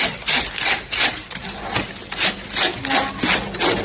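A head of napa cabbage is rubbed up and down a wooden hand grater, and the metal blade shreds the leaves. Each stroke is a short rasping scrape, about three a second and a little uneven.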